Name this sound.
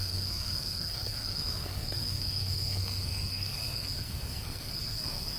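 insects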